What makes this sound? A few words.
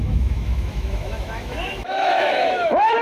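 crowd shouting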